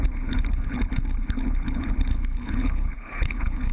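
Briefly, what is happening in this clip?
Wind buffeting an action camera's microphone on a mountain bike riding fast down a rough dirt-and-gravel lane, over the steady rumble of the tyres, with a few sharp knocks as the bike rattles over bumps.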